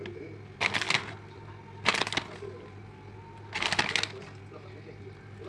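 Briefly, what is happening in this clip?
Shredded cheese being scattered by hand over a pizza in an aluminium pan.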